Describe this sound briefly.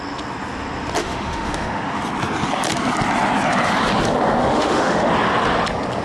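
A car passing by.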